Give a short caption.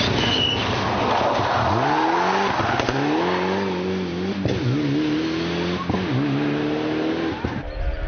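Rally cars driven hard on a tarmac stage, one after another. Each engine revs up and drops sharply through gear changes and lifts, again and again.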